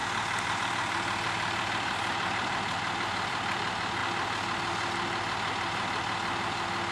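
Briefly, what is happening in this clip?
KiHa 32 diesel railcar idling steadily.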